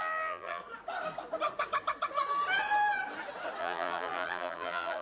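Human voices clucking and squawking like chickens in place of words, used as a stand-in for swearing. Drawn-out squawks near the start and about three seconds in, with runs of quick clucks between them.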